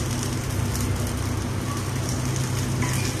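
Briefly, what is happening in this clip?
Potato masala rolls sizzling steadily in ghee on a flat tawa as they fry to golden brown. A few short scrapes and taps of a spatula come as the rolls are turned.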